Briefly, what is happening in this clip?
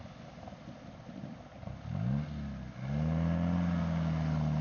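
Land Rover Defender driving through a river ford: its engine runs under a rush of splashing water.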